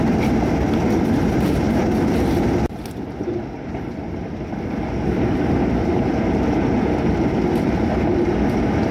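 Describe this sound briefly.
Thunderstorm: heavy rain falling steadily with a low rumble.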